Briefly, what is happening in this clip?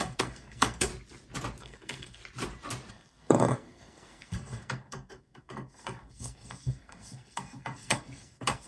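Irregular clicks, taps and rattles of a Phillips screwdriver and gloved hands working screws in the thin steel front of a desktop PC case.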